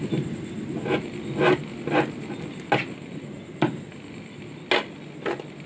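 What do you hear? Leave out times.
Small magnetic balls clicking and snapping together as hands press and pull them into place, in sharp separate clicks at irregular intervals.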